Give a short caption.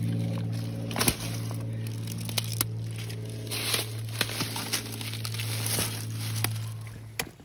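Hands picking through rocks in shallow creek water: stones clacking and scraping against each other and water sloshing.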